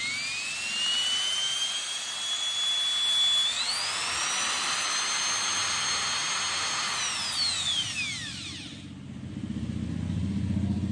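Bosch GSB 550 corded 550-watt impact drill run with no load. Its motor whine climbs as it spins up, steps up to a higher speed about three seconds in, holds, then winds down and stops about nine seconds in. A low rumbling sound fills the last few seconds.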